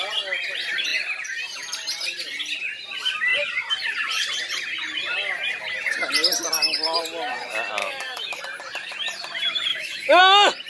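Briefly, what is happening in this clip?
Many caged white-rumped shamas (murai batu) singing at once in a dense, overlapping stream of chirps, trills and warbles.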